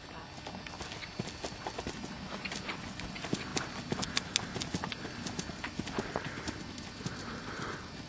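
Saddlebred horse's hoofbeats in an irregular clip-clop, its front hooves shod with plates and its hind hooves bare. The hoof strikes are loudest and closest together about halfway through.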